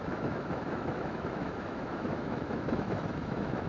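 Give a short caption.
Motorcycle riding along a road: the engine running under steady wind and road noise on the bike-mounted camera's microphone.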